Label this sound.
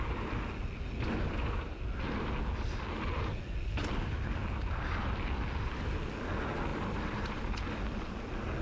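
mountain bike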